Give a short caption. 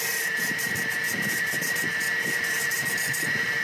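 Wood lathe spinning a wooden dish blank while a hand-held turning tool cuts it, an uneven scraping hiss that swells and eases as the tool bites. A steady high whine from the lathe runs underneath.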